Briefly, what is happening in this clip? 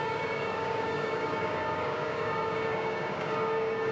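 Kingston HD heavy-duty geared-head engine lathe running under power with a steady gear whine of several held tones.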